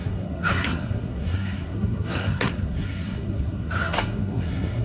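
A woman breathing hard during sumo squats with a knee raise: three sharp breaths out, about a second and a half apart, each with a short click, over a faint steady low hum.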